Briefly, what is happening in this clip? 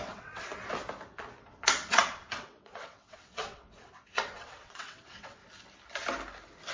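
Irregular clicks, taps and rustles of small plastic items and packaging being handled and put away, some sharper knocks among them.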